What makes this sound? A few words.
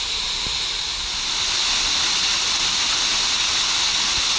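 waterfall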